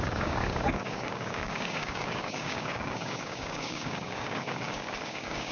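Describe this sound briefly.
A passenger train running at speed, heard from an open window, with wind buffeting the microphone in gusts that come and go over the steady rush of the train.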